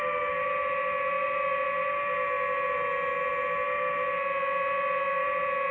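DJI FPV drone's motors and propellers whining steadily in flight, a held multi-tone hum with small wavers in pitch.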